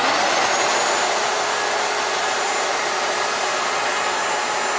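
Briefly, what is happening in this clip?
Compact hand router running steadily at full speed, rounding over the edges of an oak keel, with a thin high whine from the spinning motor.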